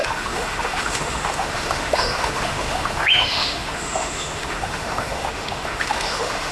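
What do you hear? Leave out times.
Creek water trickling and lapping gently.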